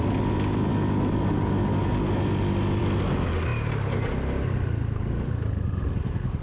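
Small belt-drive automatic scooter engine running under throttle up a steep climb. Its pitch drops about three and a half seconds in, and it eases off near the end.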